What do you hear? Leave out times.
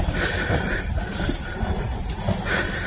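Steady high-pitched chorus of insects, with scattered short knocks and thumps through it.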